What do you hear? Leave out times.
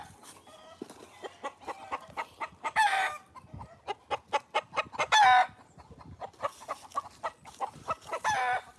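Chickens cackling.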